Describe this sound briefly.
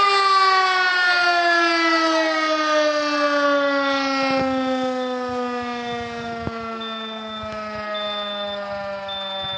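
Rotary motor-driven fire siren winding down after being switched off, its pitch falling slowly and steadily.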